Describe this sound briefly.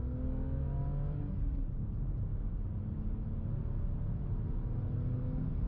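BMW E46 325Ci's straight-six engine and exhaust heard from inside the cabin while driving. It rises in pitch several times as the car accelerates, over a steady road rumble. The exhaust headers are freshly welded and no longer leaking.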